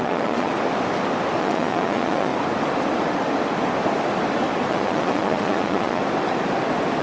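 Shallow, rocky river rushing over stones and riffles: a steady, even rush of flowing water.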